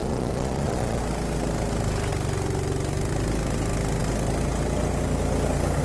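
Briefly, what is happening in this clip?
Cub Cadet XS3 76 SWE three-stage snowblower's 420 cc OHV petrol engine running steadily under load as its augers chew through wet, slushy snow and throw it out the chute. The engine note shifts a little as the load changes.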